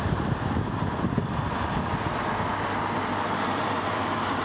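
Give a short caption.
Car engine at hard acceleration in a street race, over a steady rush of wind and road noise.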